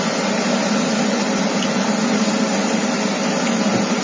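Floured carp pieces sizzling in oil in a frying pan, a steady hiss with a low hum under it.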